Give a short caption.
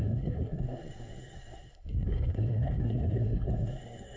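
Scuba diver breathing underwater through a regulator: slow, regular breaths, about eight in all, each with a hiss and a loud rumble of exhaled bubbles.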